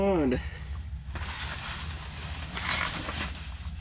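A short, falling vocal exclamation, then a few seconds of rustling and shuffling from insulated snow pants and a folding camp chair as a man sits down, with a small clatter near the end, over a steady low hum.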